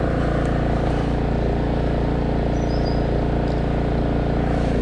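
An engine running steadily at idle, an even low hum.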